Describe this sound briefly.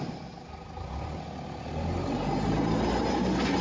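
JCB 3DX backhoe loader's diesel engine running under load while the front bucket pushes soil; the engine note rises and falls.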